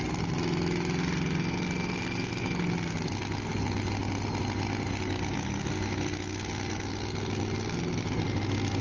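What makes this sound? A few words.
dragster engine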